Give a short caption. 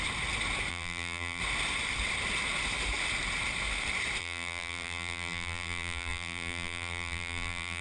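Steady rush and hiss of water and spray along the hulls of a Hobie 21SE catamaran sailing fast through choppy water, with a few dull low thumps.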